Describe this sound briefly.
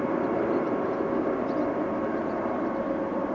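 Jet engines of an Air India twin-engine wide-body airliner landing.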